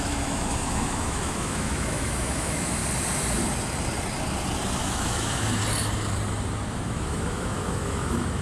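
A passenger van driving past on the street. Its engine and tyre noise swell to a peak about three seconds in, then fade.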